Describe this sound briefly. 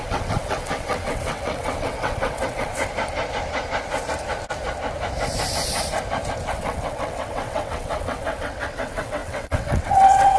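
Steam locomotive, the Great Western pannier tank No. 6412, working a train, its exhaust chuffing in a rapid even beat that fades as the train draws away.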